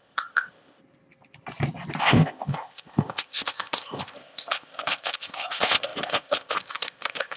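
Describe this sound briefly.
Crackling and clicking of thin clear plastic around a trading card being handled close to the microphone.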